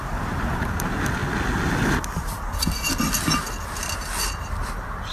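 Metal pendant chain and quartz crystal clinking and jingling lightly against each other and the terracotta pot as they are handled, in a run of small ringing ticks from about two seconds in, with a few more near the end, over a low steady rumble.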